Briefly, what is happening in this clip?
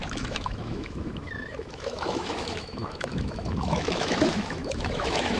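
Kayak paddle strokes splashing through shallow water, one after another, with water washing along the plastic hull of a sit-on-top fishing kayak.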